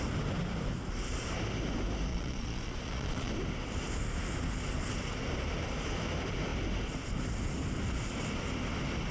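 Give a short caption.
Jet ski running at speed: a steady engine drone mixed with rushing water from the wake and wind buffeting the microphone.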